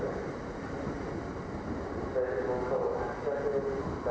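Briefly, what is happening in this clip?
A Class 66 diesel freight train of coal hopper wagons rolling past at low speed over station pointwork, its wheels making a steady noise with no let-up.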